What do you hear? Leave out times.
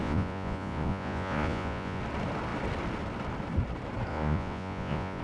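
Heavy rain and wind on a car in a flash-flood downpour, heard from inside through the dashcam, with tyre and road noise in a steady rush.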